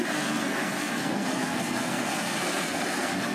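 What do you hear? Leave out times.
Off-road 4x4 engine revving, its pitch rising and falling several times under load.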